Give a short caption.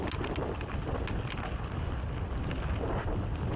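Mountain bike riding on a dirt trail, picked up by a helmet-mounted camera. Steady wind and tyre rumble, with frequent sharp clicks and knocks from the bike rattling over bumps, and a couple of louder knocks standing out.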